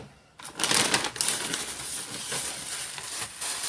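Tissue paper crinkling and rustling as a wrapped baby garment is unwrapped and handled, a dense, continuous rustle that starts about half a second in.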